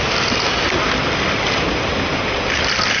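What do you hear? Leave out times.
Outdoor background noise with a few sharp clicks.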